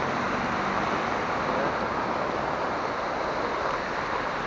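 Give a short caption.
Heavy rain falling on a flooded street: a steady rushing noise of downpour and running water.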